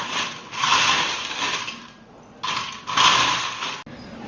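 Crisp, freshly fried omapodi (thin gram-flour sev) being crushed and broken up by hand on a steel plate: a few bursts of dry, crackling crunches that stop about four seconds in.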